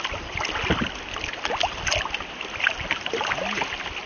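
Canoe being paddled on a river: water lapping and trickling around the hull, with scattered small drips and splashes from the paddle.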